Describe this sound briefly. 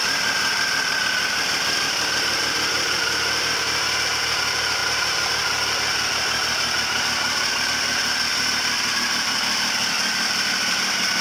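Triumph Speed Triple 955i's fuel-injected inline three-cylinder engine started after a repair of its split idle-air-control-valve vacuum hose. A few faint clicks.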